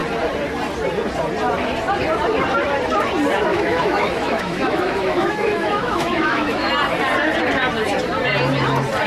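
Steady chatter of many people talking at once, a crowd's babble with no single voice standing out.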